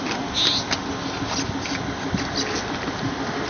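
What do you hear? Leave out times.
Mountain bikes being handled at a pickup's tailgate: a few faint, sharp clicks and knocks.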